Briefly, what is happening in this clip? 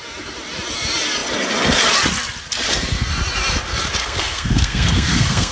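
Alta Redshift MX electric dirt bike riding past on a dirt trail, with no engine exhaust note.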